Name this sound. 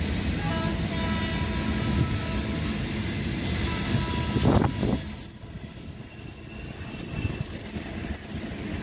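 train horn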